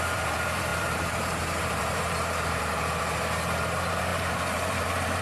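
Scania road-train truck's diesel engine running steadily under load: a constant low drone with road noise over it, and no change in pitch.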